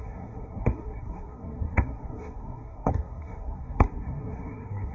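A football being juggled in the air off a player's knees and legs, a short tap at each touch, five touches about a second apart.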